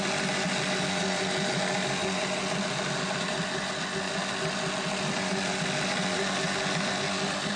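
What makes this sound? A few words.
outboard motor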